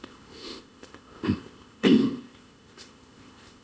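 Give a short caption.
An interior door being opened by its lever handle.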